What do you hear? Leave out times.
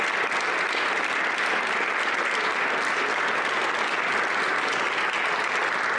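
Soft, steady final notes of a piano and violin piece linger for a while.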